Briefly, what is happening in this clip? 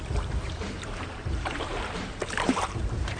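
Small waves lapping and washing onto a stony shoreline in an irregular rhythm, with wind rumbling on the microphone.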